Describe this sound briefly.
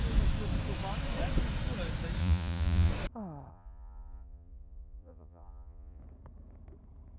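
Loud rushing, rumbling noise of wind buffeting the camera microphone, with faint voices underneath.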